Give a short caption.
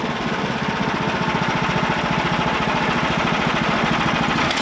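Portable bandsaw mill's gas engine running steadily.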